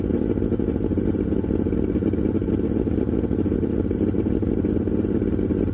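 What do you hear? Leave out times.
Warmed-up carbureted two-stroke Mercury outboard with three carburetors running steadily, uncowled, while antifreeze is fed through its water jacket.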